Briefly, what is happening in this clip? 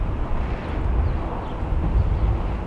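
A 2020 PSE Evo NXT 33 compound bow held at full draw.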